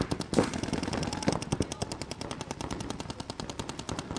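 Paintball markers firing rapid streams of shots, about a dozen pops a second, with several louder pops in the first second and a half.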